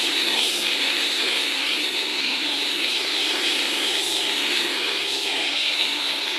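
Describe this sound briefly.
Compressed-air paint spray gun hissing steadily as it sprays a car body panel, with a low steady hum beneath the hiss.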